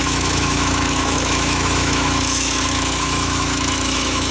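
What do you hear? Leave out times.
Petrol-engine abrasive rail saw running steadily at speed, its cut-off disc grinding through a steel rail to cut it to length.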